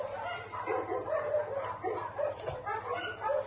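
Dogs barking and yelping over and over, with short calls following each other about two or three times a second.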